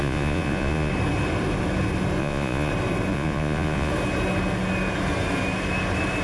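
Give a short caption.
Heavy diesel engine of a Liebherr R974 crawler excavator working under load while digging and loading a dump truck, a steady low drone that swells and eases with the work.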